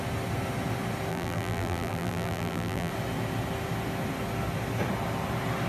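Mori Seiki NH4000 DCG horizontal machining center running, a steady machine hum with a constant tone, while its spindle holding a twist drill moves through the work area.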